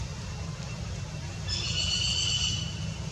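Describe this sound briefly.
Long-tailed macaque squeals.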